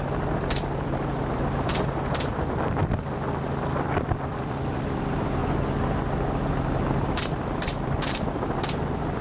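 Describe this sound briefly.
Helicopter cabin noise: the steady drone of the rotor and engine.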